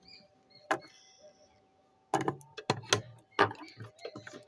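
Sewing machine mechanism clicking as its handwheel is turned by hand to bring the bobbin thread up through the needle plate, along with small knocks of hands handling the thread. One sharp click about a second in, then a run of quicker clicks from a little past two seconds until near the end.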